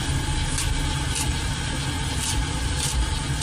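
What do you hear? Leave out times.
A pot of pork-bone soup bubbling at a simmer, with a wooden spoon knocking the pot now and then.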